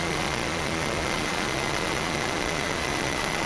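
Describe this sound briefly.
Model aircraft's motor and propeller heard loud and close from the plane's onboard camera. A rushing noise comes first.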